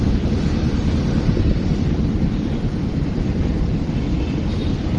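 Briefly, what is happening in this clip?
Steady engine drone and road noise from a moving vehicle, with wind on the microphone.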